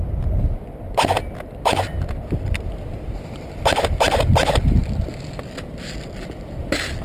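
Airsoft electric rifle firing single shots, seven sharp cracks in all: two, then a quick burst of three, then two more.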